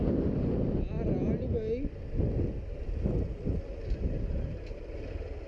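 Wind buffeting the microphone of a camera on a moving motorcycle, with the bike running underneath it. A voice is heard briefly about one and a half seconds in.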